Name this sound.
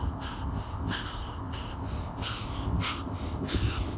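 breathing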